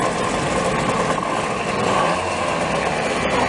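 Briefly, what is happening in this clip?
A group of vintage two-stroke mopeds running and revving as they pull away.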